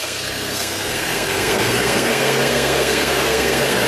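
A motor or engine running steadily: a low hum under a noisy hiss, growing a little louder over the first two seconds.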